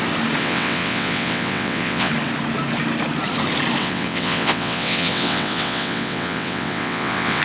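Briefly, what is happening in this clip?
Choppy lake water splashing and lapping against a stone promenade wall, with wind on the microphone and a steady low motor hum underneath.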